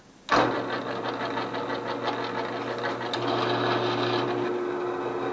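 Drill press running at slow speed with a step drill cutting into quarter-inch hot-rolled steel plate: a steady motor hum under the grinding of the cutter in the metal. It starts abruptly about half a second in.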